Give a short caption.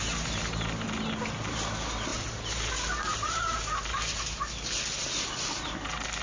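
Chickens clucking as they scratch and forage in dry leaf litter, with many quick crackles of the dry leaves underfoot.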